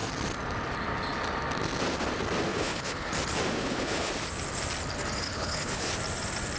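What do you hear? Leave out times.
RC model aircraft's motor and propeller heard from the onboard camera in flight, a steady whine that drifts up and down in pitch with the throttle, under heavy wind rush over the microphone.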